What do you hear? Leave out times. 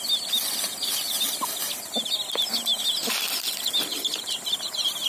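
A hen with her brood of young chicks: a steady chorus of high-pitched chick peeping, with the hen clucking now and then.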